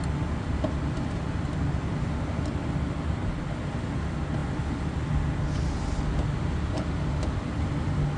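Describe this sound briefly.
Steady low hum and rumble of rooftop refrigeration machinery running. A few light metallic clicks come from a screwdriver tightening the terminal screws on a three-pole contactor.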